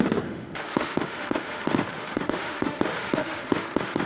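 Fireworks display going off: a rapid, uneven run of sharp bangs, two or three a second, over a steady crackling hiss.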